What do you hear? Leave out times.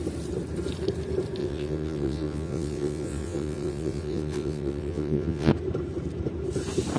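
Spinning pottery wheel running with a steady hum and a dense, fast light rattle, while wet clay is worked by hand with soft wet squelching.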